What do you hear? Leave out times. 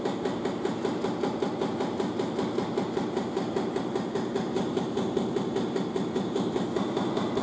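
Hydraulic breaker on an Atlas wheeled excavator hammering into a brick wall, its blows coming in a fast, even rhythm without a break.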